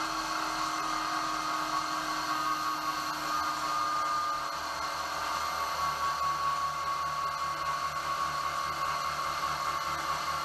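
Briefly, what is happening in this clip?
Brushless motor on a load bench, driven flat out by a Flipsky FSESC 200 A VESC in FOC mode and turning belt-driven alternators as its load: a steady, loud whine with belt and machine noise. The pitch sags a little early on as the current climbs past 130 amps and the motor speed drops.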